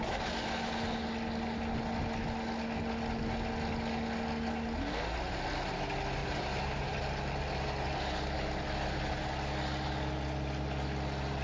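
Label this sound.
track loader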